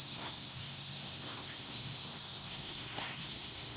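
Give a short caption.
Chorus of forest insects, a loud steady high-pitched drone that swells and eases in long waves.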